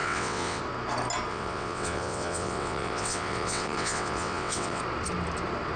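Scattered light metallic clicks and clinks as gloved hands work an exhaust pipe and its fittings onto a snowmobile's turbocharger. The taps are irregular and come a few to the second.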